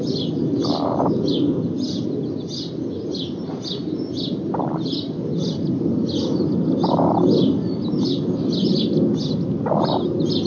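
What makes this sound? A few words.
bird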